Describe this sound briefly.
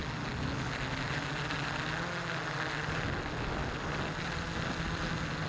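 Model airplane's motor and propeller running steadily in flight, heard through an onboard keychain camera's microphone with heavy wind rush. The low drone wavers a little in pitch as it flies.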